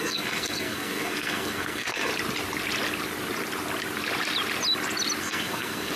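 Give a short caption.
Steady low hum from a large car ferry's engines passing offshore, under irregular small ticks and splashes of water.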